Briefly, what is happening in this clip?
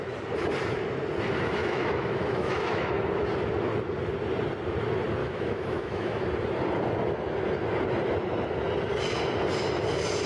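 Siemens R160B subway train pulling away into the tunnel.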